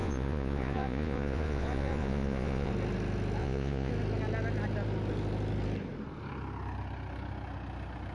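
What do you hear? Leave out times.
Mahindra 575 DI tractor's four-cylinder diesel engine idling.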